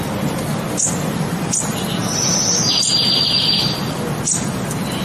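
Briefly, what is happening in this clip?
Birdsong: sharp high chirps and a short buzzy trill.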